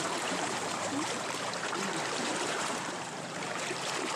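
Water lapping and splashing against shore rocks around people standing in it, a steady close sloshing.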